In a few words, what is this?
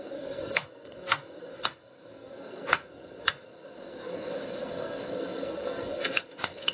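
machete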